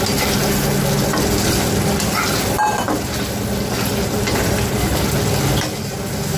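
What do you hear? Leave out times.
Wooden spatula stirring fried eggs through a boiling egg posto curry in a metal kadai, the curry bubbling and sizzling steadily, with scattered clicks of the spatula against the pan.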